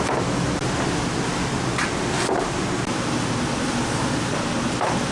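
Metal baking sheet pans of roll-cake batter knocking against each other and the stainless-steel table as they are set down and stacked: a few sharp knocks, some in pairs, over a steady background hum.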